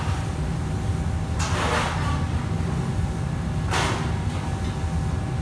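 Steady low roar from a commercial wok range and its exhaust hood. Three times, a short burst of scraping and sizzling comes as a metal ladle works the food in the wok.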